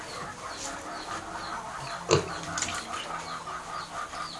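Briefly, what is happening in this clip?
Two hungry piglets grunting and snuffling as they nose around.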